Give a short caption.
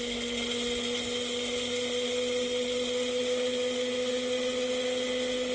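NutriPro 500-watt personal blender motor running steadily at full speed with its dry-grinding blade, grinding roasted cumin and coriander seeds to powder: a loud, constant-pitched hum over a gritty rush.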